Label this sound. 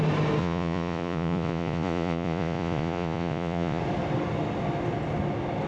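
subway train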